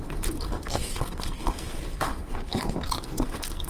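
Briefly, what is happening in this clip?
Whole cooked prawns being eaten: shells cracking and crunching as they are pulled apart and bitten.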